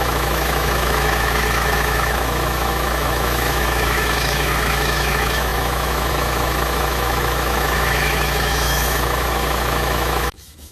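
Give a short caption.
Belt grinder running steadily, its abrasive belt grinding a steel knife blade with a constant motor hum under a grinding hiss.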